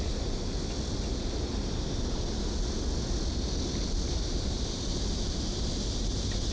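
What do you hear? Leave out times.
Wind buffeting the microphone: a steady low rumble under an even high hiss.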